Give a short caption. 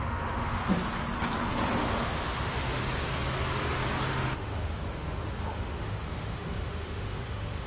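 Walking in through a shop's entrance: a loud rushing noise over a low rumble.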